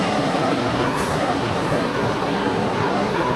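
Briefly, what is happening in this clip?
Steady rush of a fast-flowing river.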